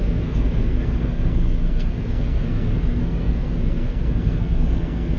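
Steady rumble and low drone of a moving passenger train, heard from inside its dome car.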